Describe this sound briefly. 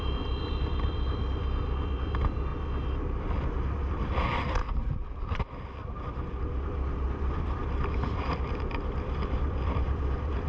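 Boat engine running steadily with a continuous low drone.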